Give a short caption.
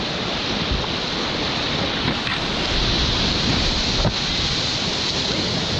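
Whitewater rapids rushing over steep bedrock slides, heard from inside the current: a loud, steady wash of churning water.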